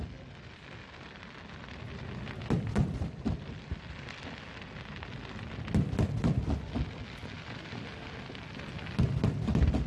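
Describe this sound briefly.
Aerial firework shells bursting.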